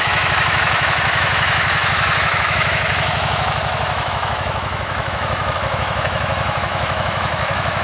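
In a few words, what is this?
motorcycle engine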